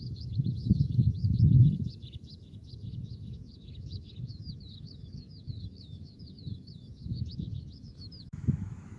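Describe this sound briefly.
Fast, continuous high-pitched chirping with low rumbling gusts of wind on the microphone.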